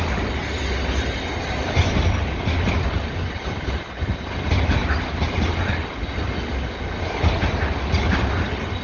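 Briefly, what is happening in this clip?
Wagons of a long container freight train rolling past, a steady low rumble with the wheels clattering over the rail joints and a light squeal now and then.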